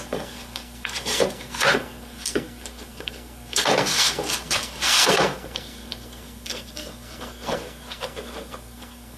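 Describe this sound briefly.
Small clicks and taps of screws and hand tools being handled on a wooden workbench.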